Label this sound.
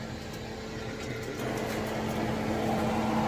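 appliance motor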